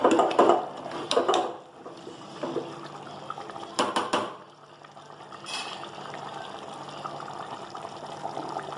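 Metal ladle stirring thick chicken gravy in a metal pot, the gravy sloshing, with a few sharp knocks of the ladle against the pot, about one and a half seconds in and again around four seconds. After that the gravy boils steadily at a lower level with a soft bubbling.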